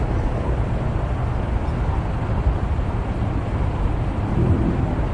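Street traffic at an intersection: cars and vans driving past close by, a steady low noise of engines and tyres.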